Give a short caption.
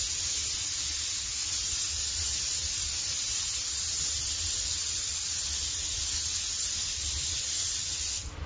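Gravity-feed spray gun hissing steadily as it sprays clear coat onto a car body, over a steady low rumble.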